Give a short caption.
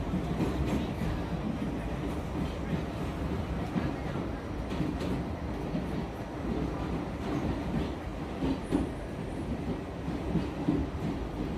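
New York City subway B train running through a tunnel, heard from inside the car: a steady rumble of the wheels and running gear, with repeated clicks of the wheels passing over rail joints.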